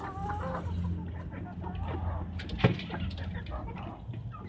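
Desi hens clucking softly in a flock: short scattered calls, with a single sharp click about three seconds in.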